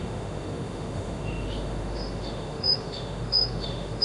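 A bird calling with short, high two-part chirps, one about every 0.7 seconds from a little past halfway, after a single rising note, over a faint steady background hiss.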